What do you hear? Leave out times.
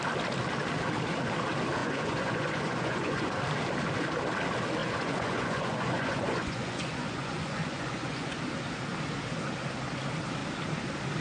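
Shallow stream running steadily over rocks, with a few splashes and clicks of vegetables being rinsed in the water.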